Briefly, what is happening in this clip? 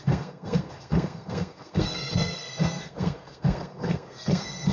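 Goats bleating: three high, quavering bleats, over a quick run of dull knocks and thumps.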